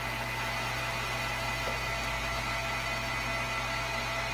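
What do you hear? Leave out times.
Metal lathe running at a steady speed while a boring bar cuts the bore of a hard-anodized aluminium ring: a constant motor hum with a steady high whine over it.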